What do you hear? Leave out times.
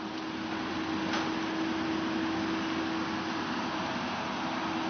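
Cat 573C wheeled feller buncher running and driving through the woods, with a steady high-pitched whine over its engine noise.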